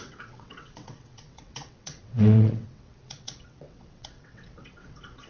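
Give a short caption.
A paintbrush being rinsed in a cup of water, tapping and clicking against the cup in quick irregular taps.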